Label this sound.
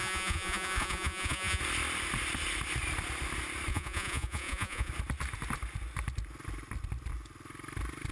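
ATV engine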